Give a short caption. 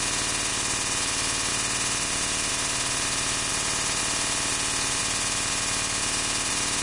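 Steady, loud hiss of static noise that never changes, with no speech or distinct events in it.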